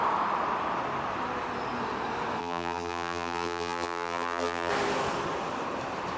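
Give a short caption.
Road traffic on a multi-lane street.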